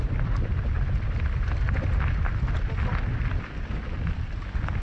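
Mountain bike riding over rough ground: a heavy rumble of wind on the microphone, with many small clicks and rattles from the bike and the trail surface.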